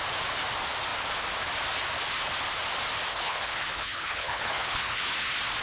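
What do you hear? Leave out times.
Wind buffeting the microphone of a camera mounted on a fishing boat running at high speed, mixed with rushing water and spray, in a rough crackle.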